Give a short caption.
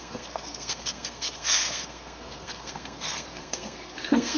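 Soft rustling and handling noise with scattered small clicks and a few short breathy hisses.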